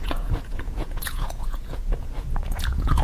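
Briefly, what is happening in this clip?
Close-miked eating.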